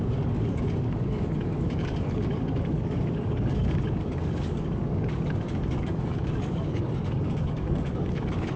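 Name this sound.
bus engine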